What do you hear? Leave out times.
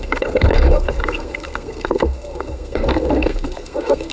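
Seawater sloshing and gurgling around a camera at the surface, in irregular bursts, with a few sharp knocks.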